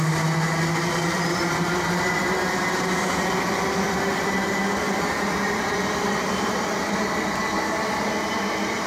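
South Western Railway Class 458 electric multiple unit drawing away along the line, a steady electric hum and wheel-on-rail rumble fading slowly as it recedes.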